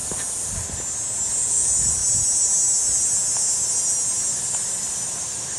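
Steady high-pitched chorus of meadow insects, with a few soft thuds of footsteps in the first half.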